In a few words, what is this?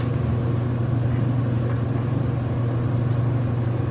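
ventilation hum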